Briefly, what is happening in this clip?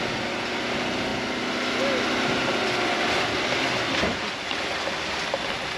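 A Nissan Patrol Y62's V8 engine running as it tows a caravan through creek crossings, its note stepping up and down with the revs.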